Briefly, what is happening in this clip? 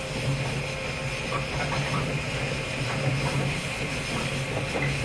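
Onboard running sound of a JR 115 series electric multiple unit, heard from inside the motor car MoHa 115: a steady hum from the traction motors and gears, with scattered clicks from the wheels and rails.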